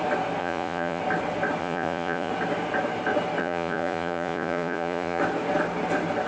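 Stadium crowd cheering and applauding in a standing ovation, heard through a television's speaker, with a regular pulse about three times a second running through the roar.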